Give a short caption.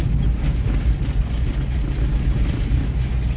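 Car engine and tyres running steadily on a muddy dirt road, heard from inside the cabin as a low rumble.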